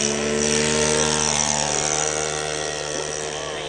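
Small engine of a radio-controlled model autogyro running at high throttle through its takeoff run and lift-off. It is a steady engine note whose pitch dips slightly as it passes, loudest about a second in.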